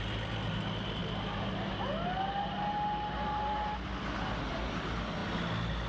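Trucks and a pickup driving past close by, their engines running as a steady low drone under road noise. A little past one and a half seconds in, a single whistle-like tone rises and then holds for about two seconds.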